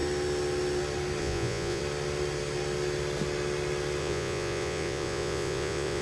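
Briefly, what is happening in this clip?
Steady hum inside a car cabin as the car idles and creeps along in a line of traffic, holding a few constant low tones throughout.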